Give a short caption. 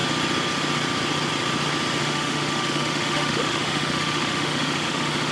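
An engine idling steadily, with a thin steady high tone above it.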